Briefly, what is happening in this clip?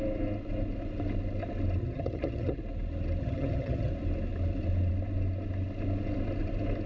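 ATV engine running steadily as the quad rides along a rough, rocky dirt trail, its low engine note holding even throughout.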